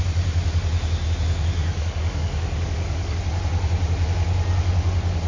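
Wind buffeting the phone's microphone: a steady low rumble with a quickly fluttering loudness.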